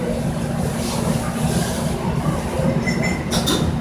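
Steady low rumble of shop background noise, with a faint high beep a little over three seconds in, followed at once by a sharp clack.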